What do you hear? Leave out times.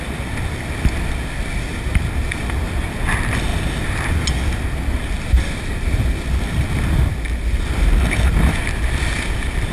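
Wind buffeting the microphone of a climber's action camera in a sailing ship's rigging, heard as a steady low rumble that swells and fades. A few sharp knocks and clicks are scattered through it.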